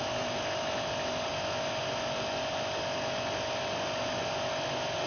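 Steady electrical hum: one constant tone over a faint, even hiss.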